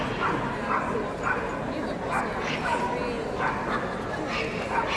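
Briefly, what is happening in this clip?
Dogs yipping and barking in short, high-pitched calls over and over, over steady crowd chatter.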